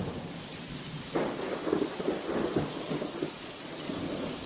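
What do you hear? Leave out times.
Steady heavy rain with thunder.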